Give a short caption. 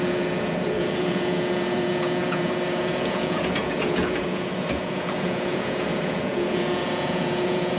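Yanmar mini excavator's diesel engine and hydraulics running steadily as the bucket digs and places backfill dirt, with a few short knocks from the bucket and linkage.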